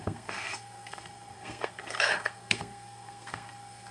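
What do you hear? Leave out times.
Small cardboard box and clear plastic baseball cube being handled and opened by hand.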